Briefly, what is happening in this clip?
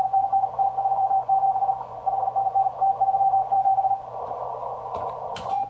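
Morse code on the 40 m band from a Yaesu FT-1000MP transceiver: a single steady-pitched tone keyed on and off in dots and dashes. Some stretches sit in a narrow band of receiver hiss, and others are clean with no hiss. Computer keyboard clicks come in between.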